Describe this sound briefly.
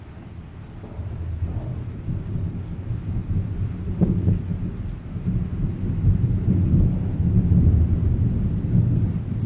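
Thunder rumbling with steady rain falling.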